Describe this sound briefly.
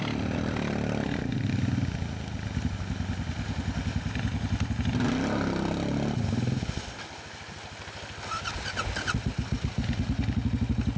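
Single-cylinder four-stroke ATV engines revving hard through deep mud and water, the engine note rising and falling with the throttle.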